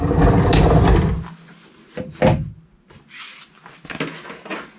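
A folded Dripex walking-pad treadmill being tipped down and rolled on its transport wheels over a tile floor, a low rumble for about a second and a half. It is then set down flat with a knock about two and a half seconds in, followed by a few lighter knocks.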